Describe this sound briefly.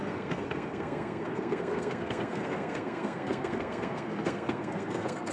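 Miniature-railway train rolling away along the track, its carriage wheels rumbling with scattered clicks over the rail joints.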